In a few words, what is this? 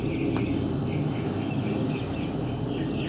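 mockingbird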